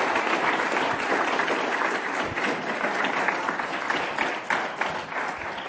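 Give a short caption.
Audience applauding.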